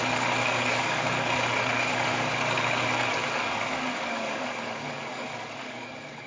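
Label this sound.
metal lathe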